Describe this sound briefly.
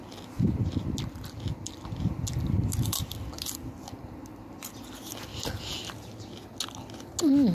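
Someone chewing and crunching fruit close to a phone microphone, with scattered clicks and a few low knocks from the phone being handled.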